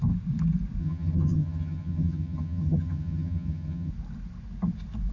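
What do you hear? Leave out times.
Wind rumbling on the microphone and water lapping and slapping against the hull of a sailing kayak under way, rising and falling in gusts with occasional short slaps.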